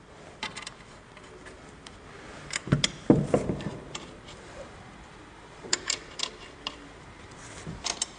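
Wheel nuts being spun onto the studs of a classic car's steel wheel by hand: scattered light metallic clicks and clinks, with a duller knock about three seconds in as the wheel is handled.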